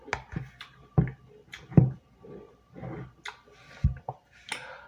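Eating sounds: a metal spoon clicking and scraping in a plastic tub of cottage cheese and fruit, mixed with chewing mouth noises, in a string of about a dozen sharp clicks.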